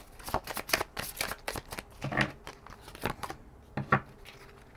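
Tarot cards being shuffled by hand: a quick, uneven run of card flicks and slaps.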